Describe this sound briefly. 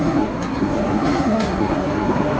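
Steady cabin noise of a Boeing 787-8 Dreamliner in cruise: a constant rush of airflow and engine drone.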